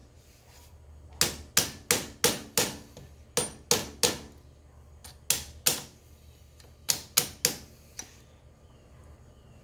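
Light ball-peen hammer taps on an old seal used as a driver, pushing a new front-wheel seal down onto a 1950 Farmall Cub's front spindle. The sharp taps come in short runs of three to six, about three a second, with pauses between runs.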